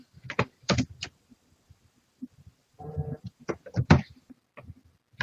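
Irregular keystrokes on a computer keyboard: scattered clicks in uneven bursts, with a short low tone about three seconds in.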